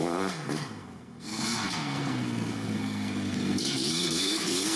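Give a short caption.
Suzuki LT500R quad's 500 cc two-stroke single engine, with an FMF Fatty expansion pipe, run hard at high revs under load.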